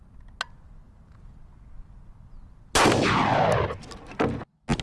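A single shot from a Beretta A300 12-gauge semi-automatic shotgun about three seconds in, very loud, with a fading echo of about a second. Two short sharp clicks follow near the end.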